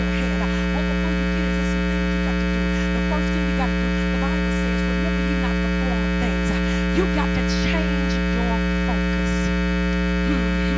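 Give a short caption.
Steady electrical mains hum with a buzzy stack of overtones, with faint scattered sounds and light clicks over it.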